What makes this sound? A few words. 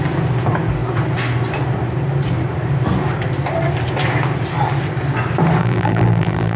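footsteps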